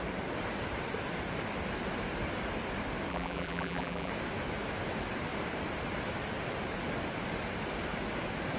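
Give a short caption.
Steady rush of a fast-flowing river running through rapids.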